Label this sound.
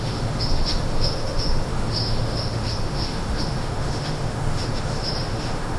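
bird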